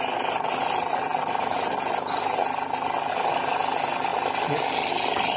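Jura Impressa J5 espresso machine's pump buzzing steadily as it pushes out hot water.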